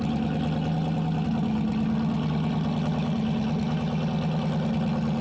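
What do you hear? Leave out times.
Engine idling steadily and evenly.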